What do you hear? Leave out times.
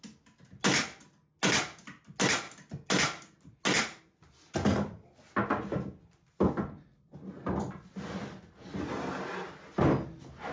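Pneumatic stapler driving staples into the finger-jointed corners of a wooden beehive box.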